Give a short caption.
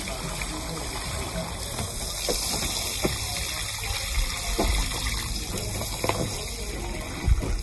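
Water pouring from a watering can's rose spout onto bare soil around seedlings.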